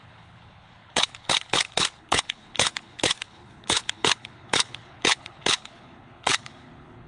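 Elite Force GHK Glock 17 gas blowback airsoft pistol firing about twenty shots in quick strings, about three to four a second, starting about a second in. Each shot is a sharp pop of gas with the slide cycling.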